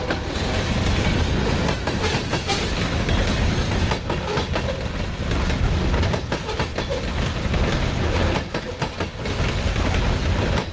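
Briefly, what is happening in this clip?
Loaded covered hopper cars of a freight train rolling past close by, wheels clacking over the rail joints with a steady rumble.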